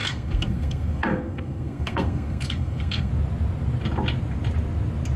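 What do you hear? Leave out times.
Work on the bolts of a truck's lower control arm.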